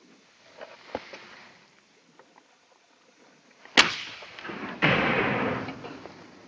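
Two shotgun shots at a flying duck, about a second apart; the second trails off over about a second.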